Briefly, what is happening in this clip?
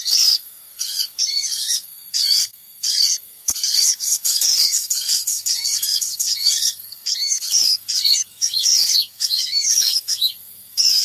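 Sunbird lure recording: a noisy, busy stream of rapid high-pitched arched chirps and twitters from kolibri ninja and sogok ontong (sogon) sunbirds calling together, in dense runs with short breaks.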